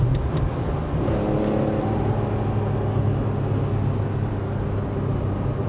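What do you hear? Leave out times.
BMW E46 M3's S54 3.2-litre straight-six running at Autobahn speed, heard from inside the cabin over road and wind noise.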